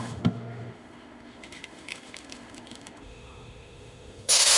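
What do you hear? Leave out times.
Chopped onions dropping into a glass blender jar with light clicks and taps.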